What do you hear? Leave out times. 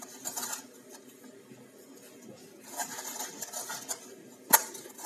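Hand mixing wheat flour and water into dough in a stainless steel bowl: irregular rubbing and scraping of hand and flour against the metal.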